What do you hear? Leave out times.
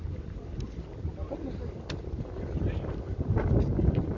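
Street ambience with wind rumbling on the microphone and a few short clicks.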